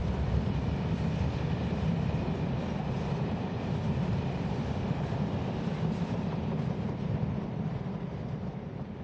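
Freight train passing at speed behind a Class 67 diesel locomotive: a steady loud rumble of tank wagons running over the rails, with a brief sharp high-pitched burst just after the start. The noise fades away over the last two seconds as the end of the train passes.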